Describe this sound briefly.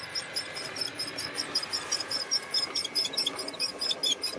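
LGB garden-railway train rolling past on its track, its wheels making a fast, even clicking over a faint steady whine.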